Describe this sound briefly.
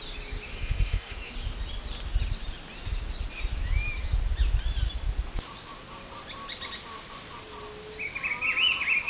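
Several wild birds calling in woodland: repeated short high chirps and brief warbled phrases, some sung several times over.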